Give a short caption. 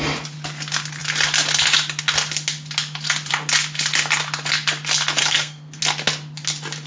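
Foil wrapper of a Pokémon TCG booster pack crinkling and rustling in irregular bursts as it is opened and handled.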